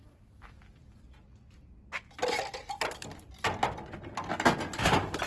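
A homemade Rube Goldberg machine running: a string of clattering knocks and rattles as its parts tip, roll and strike one another, starting a little under two and a half seconds in and growing busier and louder toward the end.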